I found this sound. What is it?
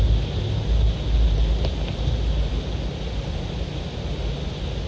Soundscapes > Indoors
UPF Library
I recorded these samples inside the Pompeu Fabra University Library on the Ciutadella campus in Barcelona during a late afternoon study period. The space is naturally quiet, with soft HVAC hum.
indoors, quietbarcelona, library